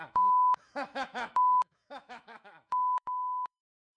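A steady single-pitch censor bleep sounds four times, each under half a second, with the last two close together. It cuts into a puppet character's voice, blanking out swearing.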